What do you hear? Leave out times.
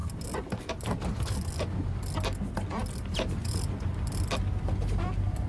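A big-game conventional fishing reel being cranked hard under load, its gears and handle giving off irregular clicking and ratcheting, over a steady low rumble.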